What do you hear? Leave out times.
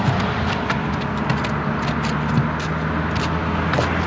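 Hand tamping of dirt and dry-concrete fill around a wooden post with long-handled tools, giving scattered irregular knocks and thuds as the fill is packed tight.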